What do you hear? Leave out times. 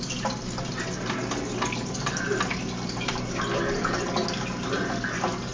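Aquarium filter running: steady trickling water with many small pops and clicks over a low steady hum.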